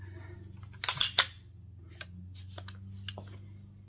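PSA AR-15 rifle with a CMMG .22LR conversion kit being handled by hand: a quick run of loud metal clacks about a second in, then a few lighter, separate clicks of its parts.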